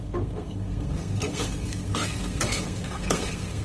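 Winged beans, roasted urad dal and dried red chillies being stirred together in a frying pan. The utensil scrapes the pan several times over a soft, steady sizzle.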